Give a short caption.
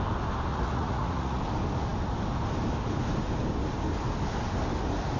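A car driving steadily, with constant tyre and road noise and wind buffeting the microphone.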